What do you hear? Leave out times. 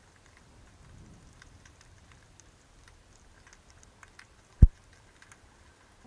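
Underwater ambience: a faint, irregular crackle of many tiny clicks.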